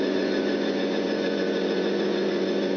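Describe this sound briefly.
Loudspeaker sound unit in a 1/14 RC semi truck playing a simulated diesel truck engine.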